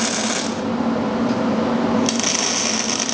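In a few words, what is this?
welding arc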